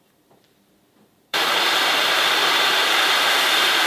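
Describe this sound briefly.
A run of workshop machining sounds on a steel screwdriver blade. First an abrasive pad rubs the blade as it spins in a lathe.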